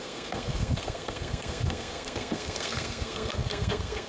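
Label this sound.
honeybees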